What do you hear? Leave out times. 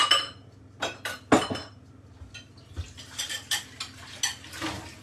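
Dishes and cutlery clattering and clinking in a kitchen.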